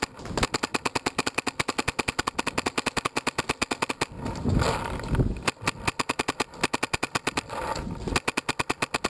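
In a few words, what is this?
paintball marker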